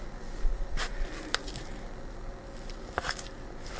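A fork working through pulled pork in a plastic bowl: soft, irregular squishing and scraping, with a few sharp clicks as the fork knocks the bowl.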